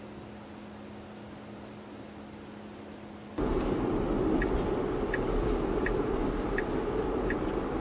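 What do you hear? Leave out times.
Cabin sound of a Tesla on the move: a low steady hum.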